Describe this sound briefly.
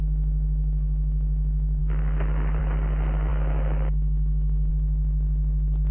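Steady low electrical hum, like a test card's, broken by two bursts of hissing static.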